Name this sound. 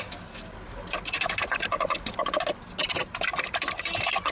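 frying onions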